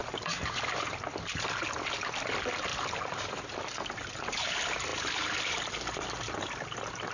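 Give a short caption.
Water sloshing and splashing in a stainless steel bowl as dried fish are rubbed and rinsed by hand, in uneven louder and quieter spells with small clicks.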